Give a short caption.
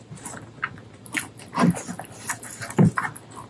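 Close-miked wet chewing, biting and lip smacking of a person eating braised pork leg curry with rice, in irregular short smacks, some much louder than others.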